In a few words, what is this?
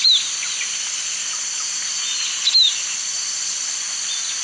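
munia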